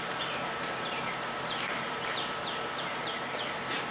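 Outdoor ambience: insects keep up a steady high-pitched drone while a bird gives a run of short falling chirps that quicken and then stop about three seconds in.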